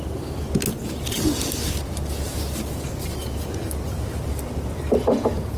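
Ratchet tie-down strap being released on a wooden beehive. The metal ratchet buckle gives a sharp click about a second in, and near the end there are a few more clicks and short scrapes as the strap is worked loose, over a steady low hum.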